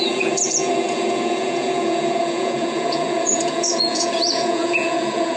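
Birds chirping, with short high calls and quick falling whistles that come in bunches near the start and in the middle, over a steady low hum.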